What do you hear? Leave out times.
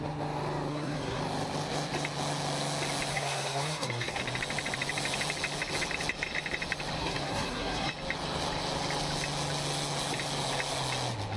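Hot farm pulling tractor's diesel engine running flat out under load during a pull, held at a steady high pitch.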